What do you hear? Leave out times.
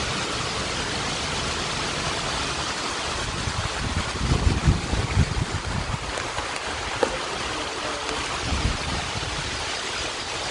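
Steady background hiss, with low rumbles and a single click from a phone being handled and moved about.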